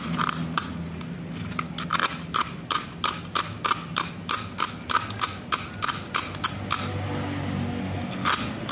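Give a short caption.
Carbon rod from a dry-cell battery being scraped to a point.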